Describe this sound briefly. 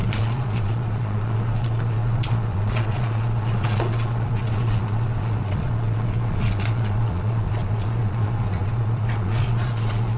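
Paper crinkling and rustling in scattered crisp clicks as sheets of origami paper are creased, folded and slid together by hand, over a steady low hum.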